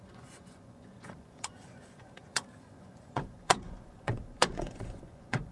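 Plastic door-mirror trim cover, fitted with a tweeter, being pressed and knocked onto its retaining clips. Sharp plastic clicks come singly at first, then faster with dull knocks in the second half as the clips are pushed home.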